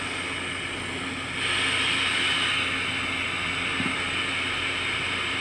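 Dremel butane soldering iron fitted with a hot-knife blade tip, lit and warming up, with a steady hissing whistle of burning gas. The hiss gets louder about one and a half seconds in and then holds steady.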